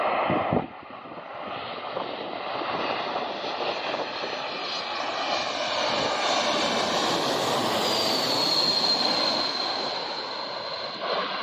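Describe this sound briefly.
A twin-engine jet airliner on final approach passes low overhead. Its engine roar builds.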